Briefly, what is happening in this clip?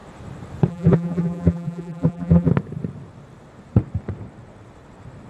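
Aerial firework shells bursting.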